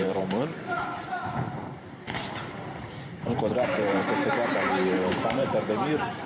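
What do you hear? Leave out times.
Men's voices shouting during a kickboxing exchange.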